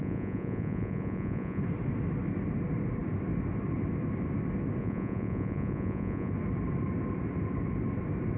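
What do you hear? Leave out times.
Steady roar of engine and airflow noise inside the cabin of an Airbus A320-family airliner on descent, even and unchanging throughout.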